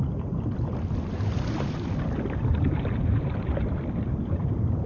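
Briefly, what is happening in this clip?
Low, rumbling underwater ambience.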